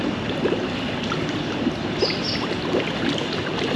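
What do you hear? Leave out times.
Water lapping and trickling against a small boat's hull.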